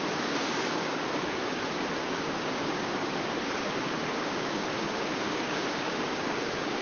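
Steady, even rushing noise of a busy railway station platform beside a standing electric train, with no distinct tones or knocks. It cuts out for an instant right at the start.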